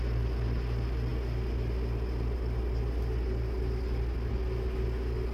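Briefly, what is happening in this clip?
Steady low rumble and hum inside a Seibu Laview limited-express train carriage.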